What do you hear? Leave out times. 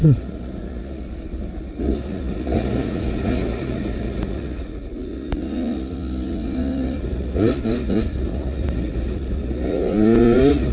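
Kawasaki KX85 two-stroke dirt bike engine revving up and falling back over and over as it is ridden, with knocks and clatter from the bike over the rough ground.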